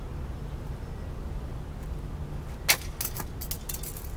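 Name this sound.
clicks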